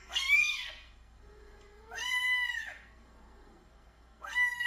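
Kitten meowing: three high-pitched mews, each rising and then falling in pitch, spaced about two seconds apart.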